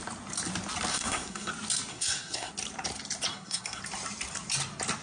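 Dog noisily lapping and slurping raw eggs from a stainless steel bowl, with wet smacking and clinking of tongue and muzzle against the metal. There is one sharp clack a little over two seconds in.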